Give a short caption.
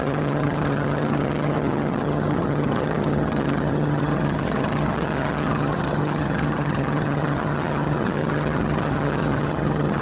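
Racing lawn mower's engine running hard and steady, heard loud and close through a helmet-mounted camera.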